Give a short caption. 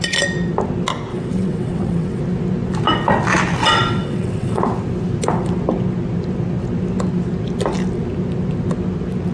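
Metal spoon clinking and scraping against a ceramic dish while stirring a raw egg, ground pork and salted fish mixture.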